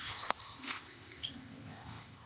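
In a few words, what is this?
chirps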